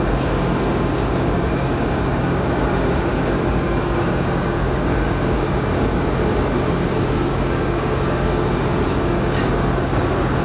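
Steady droning mechanical hum with a constant hiss, like running ventilation machinery, unchanging in level. A couple of faint ticks near the end.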